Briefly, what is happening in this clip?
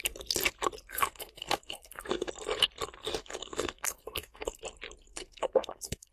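Close-miked chewing of raw shrimp topped with flying fish roe: wet, squishy mouth sounds with a dense crackle of tiny clicks. The chewing comes in three bouts.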